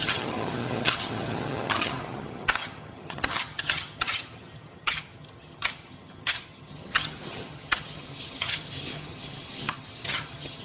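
Hands and a plastic scraper patting and pressing soft kunafa dough into an aluminium sheet pan: a series of sharp taps and slaps, roughly one or two a second, starting about two and a half seconds in. A low steady hum stops about one and a half seconds in.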